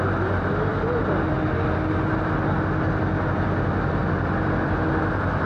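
Mobile crane's engine running steadily under load, a low hum with a steady whine that stops near the end.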